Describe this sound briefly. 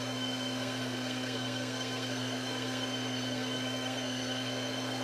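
Yabano 500-watt personal blender running steadily as it blends a smoothie in its bottle.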